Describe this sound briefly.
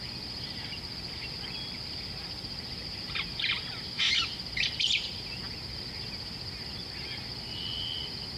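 Birds calling over a steady high insect drone.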